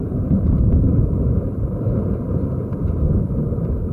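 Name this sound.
rumble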